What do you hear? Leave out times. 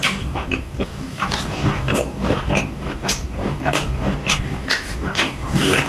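Noisy eating at close range: irregular wet smacks and crunchy clicks of food being chewed.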